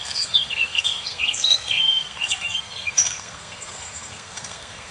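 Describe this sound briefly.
Woodland songbirds singing.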